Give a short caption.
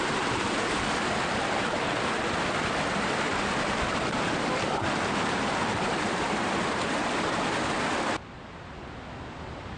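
Fast burn rushing and tumbling over rocks, a steady loud rush of water.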